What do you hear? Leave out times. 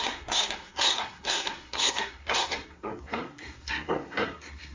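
Ratchet spanner clicking in quick runs as nuts on a steel locomotive chassis are turned, with short pauses between runs.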